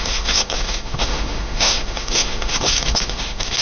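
Paper scraps rustling and crackling as they are handled and moved about on a cutting mat, in a few short, separate bursts.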